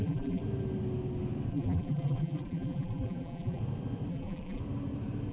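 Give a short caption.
Fendt 720 Vario tractor heard from inside the cab while drilling.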